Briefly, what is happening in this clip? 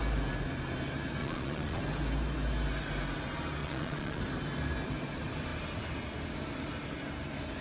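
Steady workshop background noise, a mix of mechanical hum and hiss.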